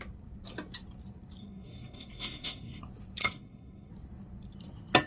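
Metal spoon and fork clinking against plates during a meal, with some chewing. Scattered sharp clinks, the two loudest close together about four and a half seconds in.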